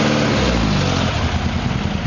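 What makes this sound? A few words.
car engine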